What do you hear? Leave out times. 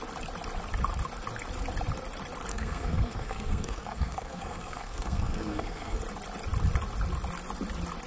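Shallow water trickling over a smooth rock channel and spilling into a still pool: a steady, quiet running-water sound full of small splashes and gurgles.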